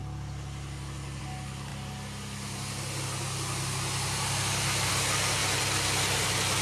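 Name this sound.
car engine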